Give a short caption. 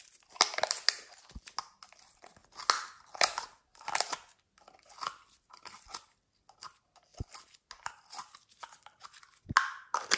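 Glossy glitter slime being pulled and squeezed out of a small plastic container, with sticky crackles from the slime and clicks and crinkles from the plastic.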